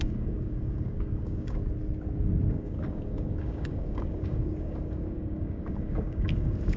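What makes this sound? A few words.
motorboat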